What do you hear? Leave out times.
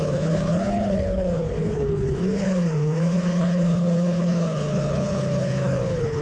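A 5-inch FPV racing quadcopter's four brushless motors (Diatone 2205 2480KV) whining through their propellers, the pitch swinging up and down constantly with throttle.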